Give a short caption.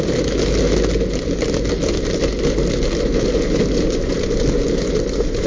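Rain and hail hitting a car's body: a dense, steady patter strewn with many sharp ticks from single impacts.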